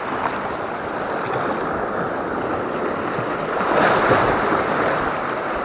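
Small sea waves washing and splashing over shoreline rocks, swelling up once about three and a half seconds in.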